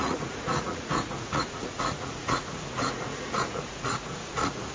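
Dressmaker shears snipping through polyester fleece in a steady run of short, faint cuts, about two a second.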